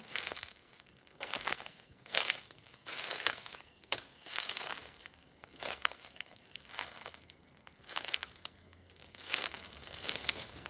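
Footsteps crunching through dry leaf litter, about one step a second.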